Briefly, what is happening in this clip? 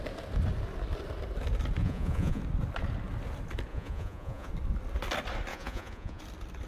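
Skateboard rolling on stone paving with a low rumble, and sharp clacks of the board hitting the ground a few times as tricks are popped and landed.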